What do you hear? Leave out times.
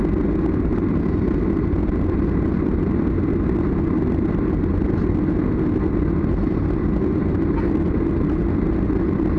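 Steady low rumble inside the cabin of a jet airliner taxiing after landing: its engines at low taxi thrust and the rolling airframe, unchanging throughout.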